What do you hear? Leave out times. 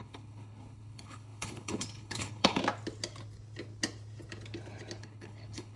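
A steady low electrical hum under scattered sharp clicks and light clattering.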